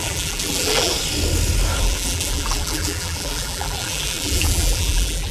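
Tap water running into a bathroom sink while hands wash and splash the face. The water cuts off at the end.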